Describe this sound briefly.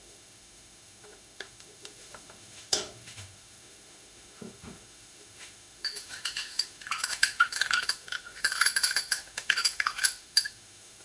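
Wooden spatula stirring and scraping vegetables and chicken in a nonstick wok, with scattered knocks against the pan.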